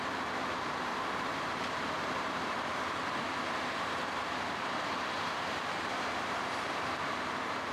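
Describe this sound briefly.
Steady construction-site machinery noise: a Liebherr LB28 drilling rig's diesel engine running, mixed with road traffic.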